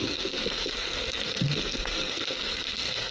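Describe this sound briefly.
Underwater sound picked up by a camera submerged in the sea: a steady crackling hiss made of countless tiny clicks.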